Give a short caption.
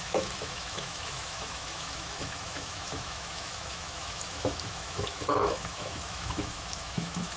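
Sliced onions frying in hot oil with cumin seeds in a saucepan: a steady sizzle that slowly quietens, with a wooden spoon stirring and scraping the pan in light clicks.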